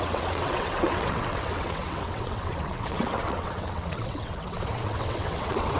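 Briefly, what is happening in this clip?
Small waves washing against the breakwater rocks, with wind on the microphone and a low steady hum underneath.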